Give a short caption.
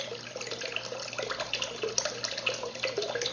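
Thin stream of water pouring from a spout into a small pond, splashing and trickling steadily with a fine crackle of bursting bubbles.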